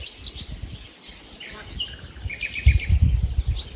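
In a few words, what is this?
birds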